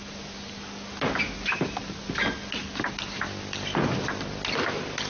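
Table tennis rally: the celluloid ball clicking off the bats and the table about twice a second, starting a little over half a second in.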